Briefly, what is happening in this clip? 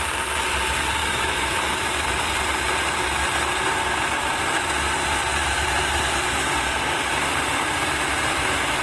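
Saker 4-inch mini cordless electric chainsaw running steadily as its chain cuts through an oak log, slicing off a thin round; the noise starts abruptly and holds at an even level throughout.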